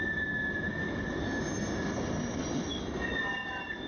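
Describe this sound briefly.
Freight train rolling through a grade crossing.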